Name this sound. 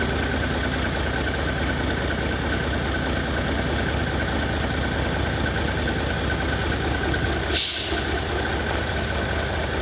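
locomotive engine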